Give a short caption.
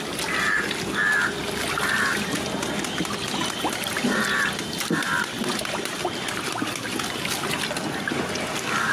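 A hand sloshing and swirling a milky mixture in a large metal vessel, with small splashes and clicks against the metal. Short calls in groups of two or three sound in the background several times.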